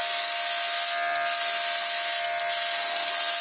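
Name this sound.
airbrush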